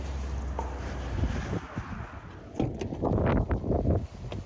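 Ford F-150 pickup's door unlatching with a sharp click about two and a half seconds in, then loud rustling of plastic grocery bags in bursts as they are handled at the open door. Before that, a steady low rumble.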